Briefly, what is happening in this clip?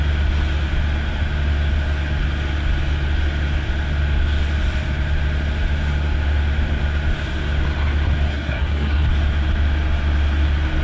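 Sport-fishing boat's engine running steadily under way, a constant low hum heard from inside the wheelhouse cabin, with a steady hiss of water and wind over it.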